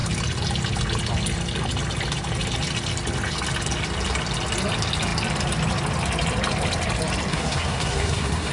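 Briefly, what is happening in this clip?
Water running and bubbling steadily in a fish tank, with a faint steady hum underneath.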